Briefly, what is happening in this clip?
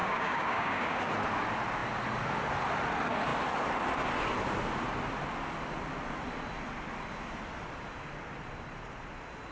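Street traffic: a steady wash of tyre and engine noise.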